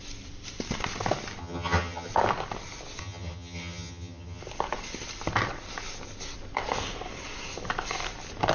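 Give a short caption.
Hands crushing and snapping dried, moulded blocks of baking soda: irregular clusters of crisp crunches and cracks as the blocks break, with softer crumbling of chunks and powder between.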